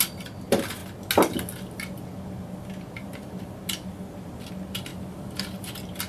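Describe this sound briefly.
Light clicks and clinks of a small plastic-and-metal Beyblade top-plate toy being set against a plastic stadium.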